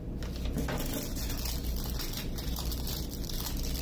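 Small plastic bags of diamond-painting drills crinkling as they are picked up and sorted by hand, an irregular run of rustles that starts about half a second in.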